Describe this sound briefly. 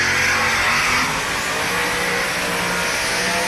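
Multi-engine modified pulling tractor at full throttle, hauling the weight-transfer sled.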